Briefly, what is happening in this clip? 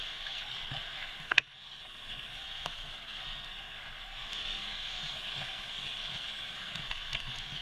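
Steady wind and road noise on a bicycle-mounted GoPro riding along a road.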